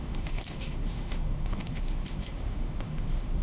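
Paper being handled at a desk: a scatter of faint, crisp, irregular clicks and rustles, as slips of paper are cut or written on.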